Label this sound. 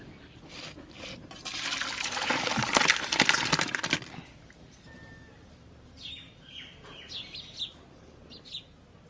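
pouring liquid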